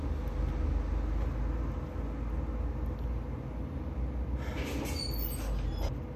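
A steady low mechanical rumble with a constant faint hum. Brief rustling and clicks come about four and a half to five and a half seconds in.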